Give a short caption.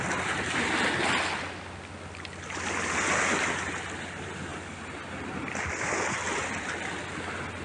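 Small sea waves breaking and washing over a pebble beach.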